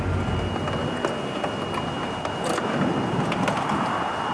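Rustling and light clicks of thin electrical wires being pulled and handled against a scooter's plastic front panels, over a steady hiss and a thin, steady high tone.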